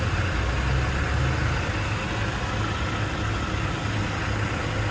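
Ford F-250 Super Duty's 6.2-litre gas V8 idling steadily with a low, even hum.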